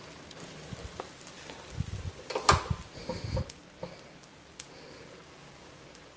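A spoon and batter bowl being handled while dosa batter is spooned onto a pan: a short run of light knocks with one sharp click about two and a half seconds in, then another small click, over a faint steady hiss.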